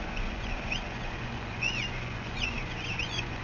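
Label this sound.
eaglet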